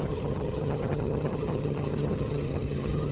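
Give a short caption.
Steady wind buffeting on a bike-mounted action camera's microphone while riding, mixed with the low rumble of a knobby mountain-bike tyre rolling over a dirt track.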